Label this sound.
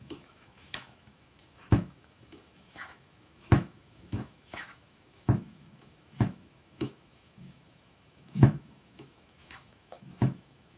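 knitting needles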